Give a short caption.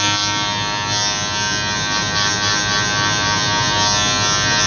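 Electric hair clippers running steadily, with a changing hiss over the motor's hum as they cut hair.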